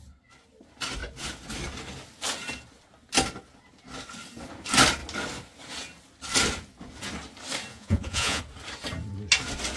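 Metal shovel scraping and scooping stony soil, backfilling a trench, in repeated rough strokes about once a second that start about half a second in.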